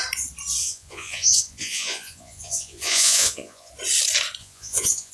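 Thick cake batter squelching as a spoon stirs and folds it in a pot, in irregular wet strokes about once a second.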